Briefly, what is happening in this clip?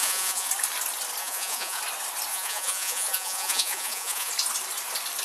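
A wooden spatula stirring a wet batter of shredded white radish and rice flour in a pan on the stove, with scattered scrapes and squelches over a steady hiss, as the turnip-cake mixture is cooked down towards a paste.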